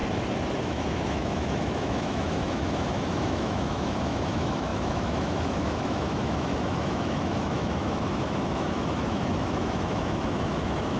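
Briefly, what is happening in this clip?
Steady rushing of whitewater pouring over a river weir, loud and unbroken.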